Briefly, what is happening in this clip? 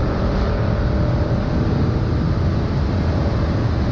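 KTM 1290 Super Duke R's V-twin engine through an Austin Racing exhaust, ridden at speed.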